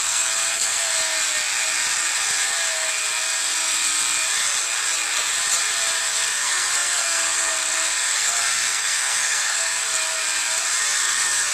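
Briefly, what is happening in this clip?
Dremel rotary tool spinning a brass wire brush against the combustion chambers of a Honda F23A1 cylinder head, scrubbing off carbon deposits. A steady high motor whine whose pitch sags and recovers each time the brush is pressed into the metal.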